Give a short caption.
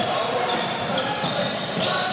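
Basketball game in a gymnasium: steady chatter from spectators, with a basketball bouncing on the hardwood court now and then. The sound echoes in the large hall.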